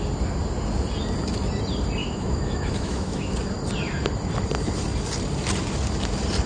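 Outdoor background: a steady low rumble with a few faint, short bird chirps now and then.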